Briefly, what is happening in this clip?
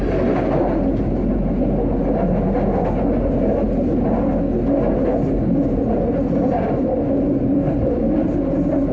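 A tram pulling away from a stop and running along its track.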